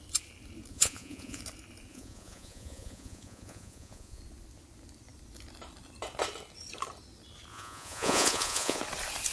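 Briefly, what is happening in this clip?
Dry twigs and split kindling being laid onto a stainless-steel fire pit: scattered sharp knocks and clinks of wood on the metal.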